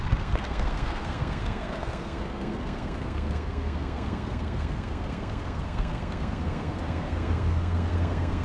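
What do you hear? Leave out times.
Steady city street noise: a low traffic rumble under an even hiss.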